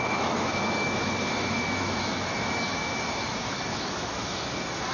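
Small electric RC foam airplane flying overhead: its Turnigy C2830 1100 kV brushless motor spinning a 9x5 propeller gives a steady high whine that dips slightly in pitch near the end, while the sound slowly fades a little.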